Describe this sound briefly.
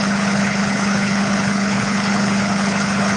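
Craftsman 5 hp chipper shredder's small engine running steadily at constant speed, a continuous even hum with no rise or fall in pitch.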